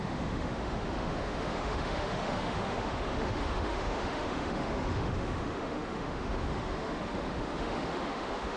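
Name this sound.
surf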